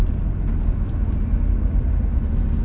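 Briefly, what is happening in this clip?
BMW M240i's turbocharged 3.0-litre inline-six under way.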